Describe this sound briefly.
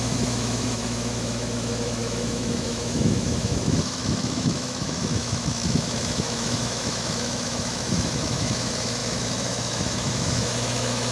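Mahindra 575 XP Plus tractor's four-cylinder diesel engine running steadily while it pulls a rotavator through flooded mud, growing gradually fainter as the tractor moves away.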